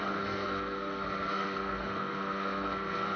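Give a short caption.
Yamaha FZ-09's three-cylinder engine running at steady road speed under wind rush, its pitch drifting slowly up and down.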